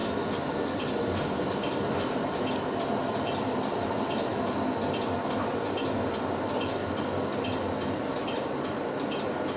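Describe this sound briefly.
Cabin sound of a VGF Pt-class tram underway: steady rolling and running noise of wheels on rail with motor hum.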